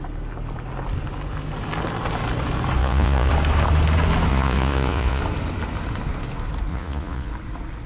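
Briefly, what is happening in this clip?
Peugeot 405 sedan driving past on a gravel road.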